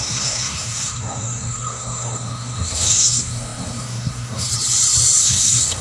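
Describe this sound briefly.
Refrigerant gas hissing out of a fitting on a refrigerator's compressor lines.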